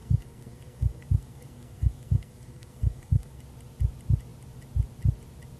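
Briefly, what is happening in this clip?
A slow heartbeat on the film's soundtrack.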